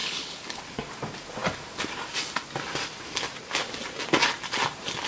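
Paper pages in clear plastic sheet protectors being lifted and turned over, a faint, irregular series of rustles and light crinkles.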